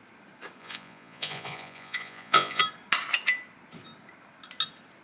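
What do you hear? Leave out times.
A metal spoon clinking and tapping against a glass measuring cup as ingredients are spooned into it.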